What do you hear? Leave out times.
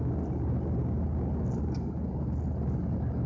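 Cabin noise of a Bombardier Dash 8-100's twin turboprop engines and propellers in descent: a loud, steady low drone with a hum of propeller tones.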